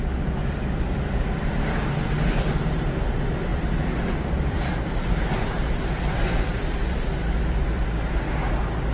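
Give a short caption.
Car driving in city traffic: a steady low rumble of engine and tyres.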